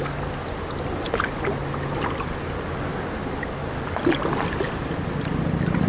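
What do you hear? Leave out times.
Kayak paddle in use: many small, irregular splashes and drips of water from the paddle blades and around the hull, over a steady soft hiss of wind and water.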